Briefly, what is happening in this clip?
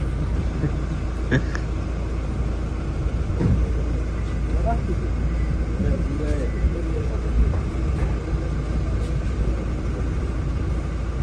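Indistinct conversation among several people over a steady low rumble, with a few brief clicks.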